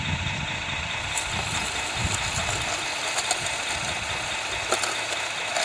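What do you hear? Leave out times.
Small electric motors whining steadily at a high pitch.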